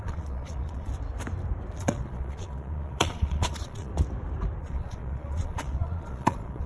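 Tennis balls popping off racket strings and bouncing on a hard court: a string of sharp, irregular pops. The loudest comes near the end, as the near player hits a forehand.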